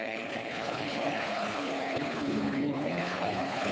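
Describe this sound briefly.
Racing motorcycle engines on a dirt grasstrack, several running together and rising and falling in pitch as they accelerate, shift and back off.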